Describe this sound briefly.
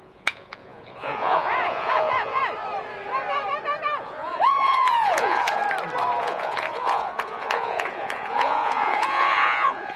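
Baseball crowd and players yelling and cheering, many voices at once, in two loud stretches.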